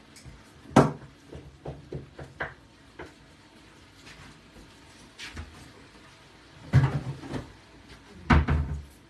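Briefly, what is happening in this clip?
Kitchen clatter: scattered knocks and clinks of dishes, utensils and containers being handled on a table and counter.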